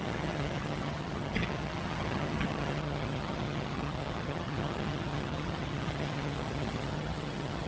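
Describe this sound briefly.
Steady rush of falling water and ocean surf, with wind buffeting the microphone.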